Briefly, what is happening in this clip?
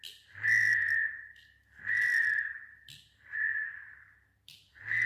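Homemade bottle-cap whirligig spinning on a string as the string is pulled taut and slackened in turn.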